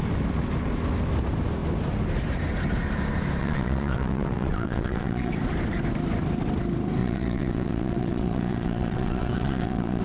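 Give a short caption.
Honda four-stroke engine of a rental racing kart, heard onboard at race pace.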